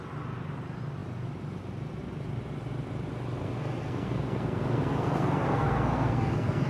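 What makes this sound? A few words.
vehicle engine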